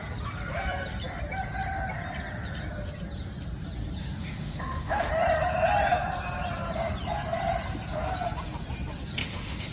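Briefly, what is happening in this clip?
Roosters crowing again and again, some farther off.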